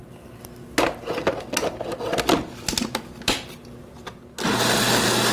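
A few knocks and clatters of kitchen utensils, then about three-quarters of the way in a food processor switches on and runs steadily, blending squash, eggs and sugar.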